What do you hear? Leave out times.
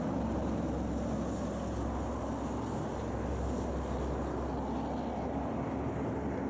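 Heavy trucks driving along a highway: diesel engines running with tyre roar. The sound is steady throughout, and the engine note shifts in pitch now and then.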